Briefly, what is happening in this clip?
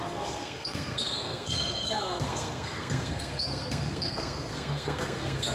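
Basketball game in a gym: a ball bouncing on the hardwood as it is dribbled, sneakers squeaking in short high streaks, and voices of players and spectators echoing in the hall.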